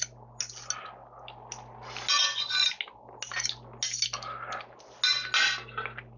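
Metal knife and fork scraping and clinking against a ceramic plate as the last of the sauce is scraped up, in a string of short, sharp strokes. Near the end the cutlery is laid down on the plate with a few louder clinks.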